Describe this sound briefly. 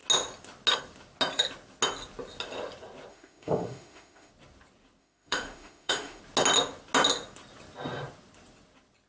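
Metal spoon clinking and scraping against a ceramic plate as salad filling is scooped out, in irregular clusters of sharp clicks.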